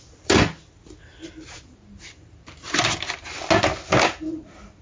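Plastic VHS cassette being handled: a sharp click about half a second in, then a run of rustling and clacking with two sharper knocks a little past the middle.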